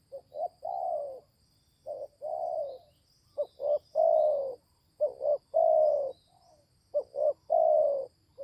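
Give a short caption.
Spotted dove cooing.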